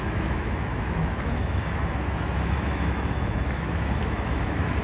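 Steady low rumble of outdoor ambient noise, with no distinct events.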